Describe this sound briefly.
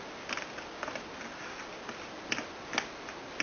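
Wire whisk clicking against a stainless steel mixing bowl in quick, irregular taps as butter is worked into whole wheat flour until it looks like breadcrumbs.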